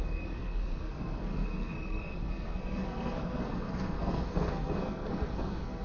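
Freight train of covered hopper cars rolling past: a steady low rumble of steel wheels on rail. A thin high tone in it fades out about halfway through.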